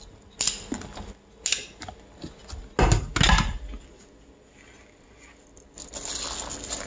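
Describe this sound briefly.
Hands handling chard leaves and stalks in a stainless steel pot.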